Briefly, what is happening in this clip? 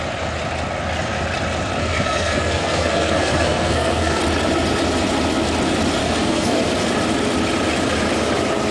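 Two diesel-electric locomotives, DX class 5108 and DC class 4277, hauling a long freight train toward and past the listener.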